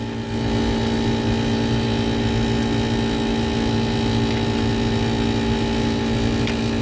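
Steady mechanical hum of running machinery, with several fixed tones over a low drone, a little louder from about half a second in.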